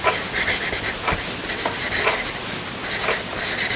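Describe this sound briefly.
Tombow Mono 100 B-grade graphite pencil writing cursive on paper: a faint, continuous scratching that swells and fades with each stroke, with small ticks where the point touches down and lifts.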